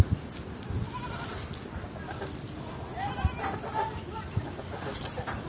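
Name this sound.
goat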